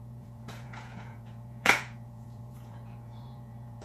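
Plastic Blu-ray case being snapped open: one sharp click just before two seconds in, over a low steady hum.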